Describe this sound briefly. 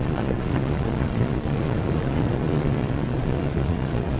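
Outboard motor running at speed, a steady low hum under the rush of wind on the microphone and water off the hull.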